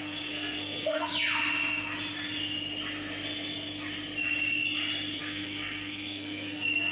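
Steady low electrical hum with a constant high hiss. Short high chirps come four times, and a quick falling whistle sounds about one and a half seconds in.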